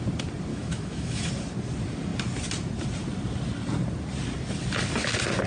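Metal icing spatula scraping and tapping on a wet, white-painted canvas as acrylic paint is spread and touched up: a few light clicks, then louder scraping from about four and a half seconds in, over a low steady hum.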